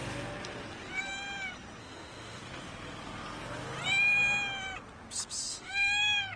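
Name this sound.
cat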